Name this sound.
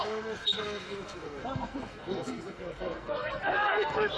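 male voices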